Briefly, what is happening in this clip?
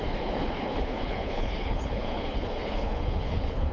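Freight train's container wagons rolling steadily across a steel-girder rail bridge, a continuous rumble of wheels on rail.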